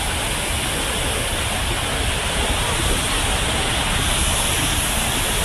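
Steady rushing noise of tall artificial waterfalls pouring over a rock cliff into a pond.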